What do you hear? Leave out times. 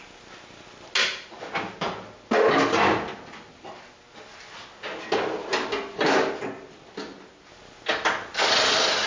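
Metal fuel tank clunking and knocking against the car's trunk as it is lowered in and shifted into position, several separate knocks.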